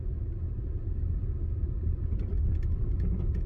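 Car driving along a dirt road, heard from inside the cabin: a steady low rumble of engine and tyres. A few faint clicks and rattles come about halfway through.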